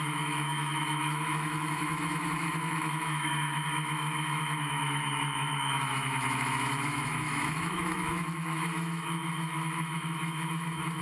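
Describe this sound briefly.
Gaui 500X quadcopter's four electric motors and propellers running steadily in flight, heard close up from the onboard camera.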